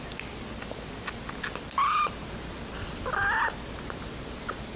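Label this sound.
kitten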